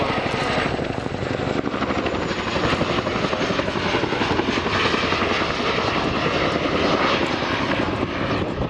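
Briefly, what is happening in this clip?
Boeing Chinook HC4 tandem-rotor helicopter in flight, its two rotors making a rapid, even chop over the steady noise of its twin turboshaft engines.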